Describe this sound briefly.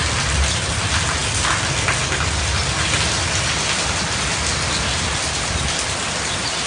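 Steady rain falling on a yard, trees and wet ground, an even hiss.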